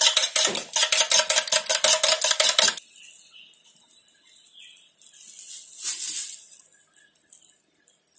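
A utensil beating an egg mixture in a stainless steel bowl: rapid, even strokes, several a second, with a metallic ring. The beating stops a little over two and a half seconds in, leaving only faint, scattered handling sounds and one brief swish.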